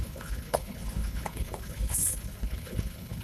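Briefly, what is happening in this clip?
Low rumble of a Chevrolet LUV 4x4 pickup moving slowly over a rough dirt track, heard inside the cab, with scattered sharp clicks and rattles.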